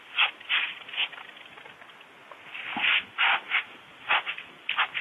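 Whiteboard duster rubbed back and forth across a whiteboard: a run of short scrubbing swishes, about two or three a second, that pause about one and a half seconds in and pick up again near three seconds.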